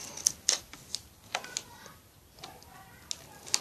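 Pencil drawing short strokes on a sheet of paper on a hard table: faint, irregular light ticks and scratches as the lead touches down and moves.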